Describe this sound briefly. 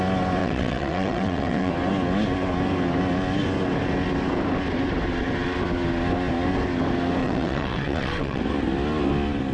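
Vehicle engine running under way, its pitch rising and falling repeatedly as it speeds up and slows.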